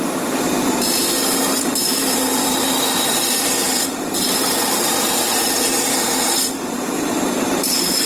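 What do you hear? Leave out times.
Belt-driven sanding belt grinder running while a knife handle is ground against the belt: a steady rasping grind over the machine's hum, with the grinding breaking off briefly several times.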